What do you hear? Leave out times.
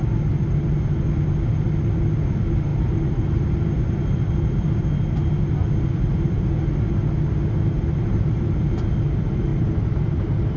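Steady low rumble inside the cabin of a Boeing 777-300ER, from its GE90 engines and the airframe, as it rolls along the runway and taxis after landing.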